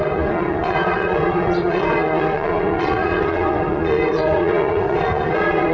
the sunday bells of the church recorded from outside - in the background some traffic and approaching people
international cityscapes - topographic field recordings and social ambiences